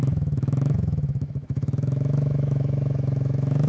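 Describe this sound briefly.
TVS Ntorq 125 scooter's single-cylinder four-stroke engine revved over and over.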